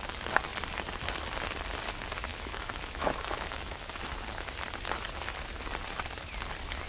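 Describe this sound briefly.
Rain falling on an umbrella overhead.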